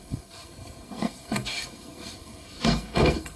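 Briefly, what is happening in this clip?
A wooden door being handled: a few light clicks and knocks.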